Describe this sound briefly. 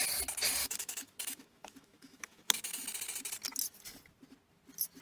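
Aerosol spray paint can being shaken.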